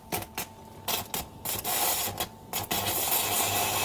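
Electric arc welder striking an arc: a run of short, sharp crackles and pops, turning into a denser, steadier crackling hiss from about two and a half seconds in as the arc holds.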